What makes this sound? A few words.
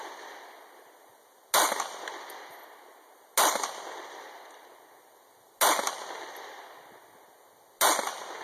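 pistol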